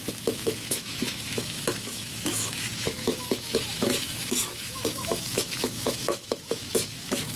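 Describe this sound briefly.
Fried rice sizzling in a wok while a slotted metal spatula stirs and turns it, scraping and clacking against the pan in quick repeated strokes over a steady hiss.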